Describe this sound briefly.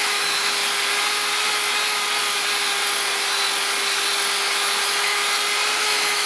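Electric drill spinning a 3D-printed frother in a tub of water and foaming agent, whipping it into foam for aircrete.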